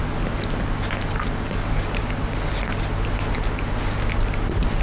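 Black cat grooming itself, its tongue licking its fur in an irregular run of small wet clicks and rasps.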